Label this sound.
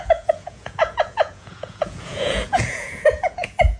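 laughter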